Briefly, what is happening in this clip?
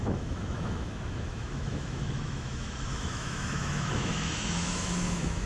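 Road traffic going by under a steady rumble of wind on the microphone, with a vehicle hum throughout.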